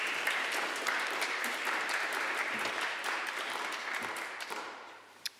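Audience applause that dies away about five seconds in.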